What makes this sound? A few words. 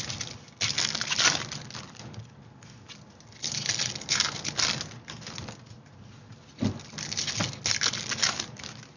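pack wrapper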